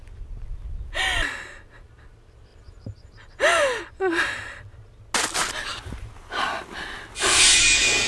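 A woman crying: a few short, high, wavering sobs, then gasping breaths. Near the end a loud rushing noise swells up.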